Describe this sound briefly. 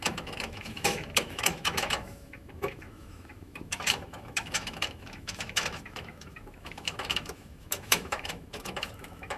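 Plastic paper-feed rollers being slid onto their shafts in an HP M806 laser printer's tray feed area, with many small plastic clicks and taps as they are handled and snap into place.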